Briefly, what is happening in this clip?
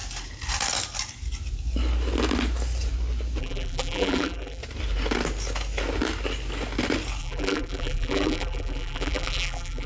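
A thin sheet of carbonated ice snapped with the teeth.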